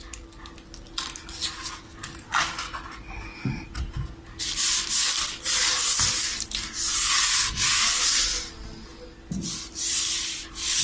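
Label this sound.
hands rubbing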